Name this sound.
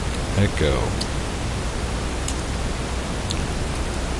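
keyboard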